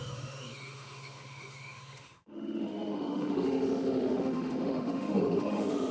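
Electric motors and gear drives of 1/10-scale RC crawlers whining and growling as they drive over leaf litter. After a brief break about a third of the way in, a louder, rougher growl takes over.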